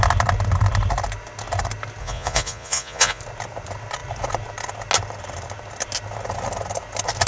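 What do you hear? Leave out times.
Small metal clinks, rattles and scrapes as screws are undone from the sheet-metal RF shield of an Amstrad PCW 9256 mainboard with a screwdriver, set down on a wooden bench, and the shield is worked loose by hand.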